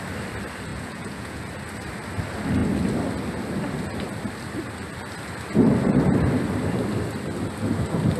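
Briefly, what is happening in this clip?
Thunderstorm.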